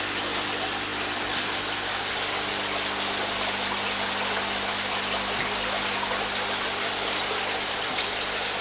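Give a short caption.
Aquarium filtration and aeration running: a steady hiss of bubbling, trickling water over a constant low pump hum.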